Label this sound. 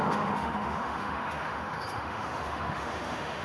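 lorry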